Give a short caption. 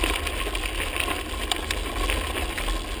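Mountain bike riding over a rough dirt and rock track: steady tyre noise with the bike rattling and knocking over the bumps, and a low wind rumble on the microphone.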